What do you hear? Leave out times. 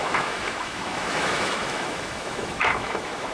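Rushing sea water past a sailboat's hull, with wind buffeting the microphone.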